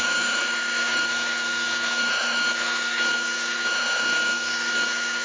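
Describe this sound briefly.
Belt grinder running steadily, its abrasive belt sanding a hickory hatchet handle down to shape.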